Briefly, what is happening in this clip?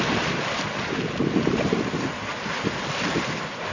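Yellowstone hot springs boiling and steaming.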